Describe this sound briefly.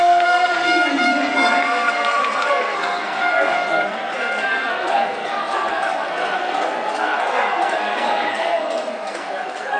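A handball being bounced on an indoor court floor, with players' voices.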